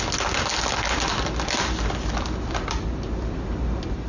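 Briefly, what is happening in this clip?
Light crinkling of aluminum foil and small clicks of a metal measuring cup as shredded cheese is put onto calzone dough.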